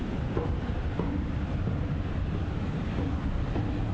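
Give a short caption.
Wind buffeting the microphone as a steady low rumble, with faint irregular knocks of footsteps on steel ship's stairs.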